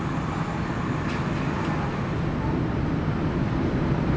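Steady low rumble of an indoor shooting range's overhead ventilation, growing slightly louder, with two faint ticks about one and one and a half seconds in.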